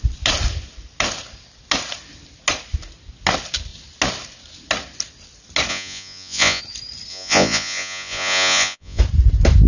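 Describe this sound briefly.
Machete chopping into a bamboo pole.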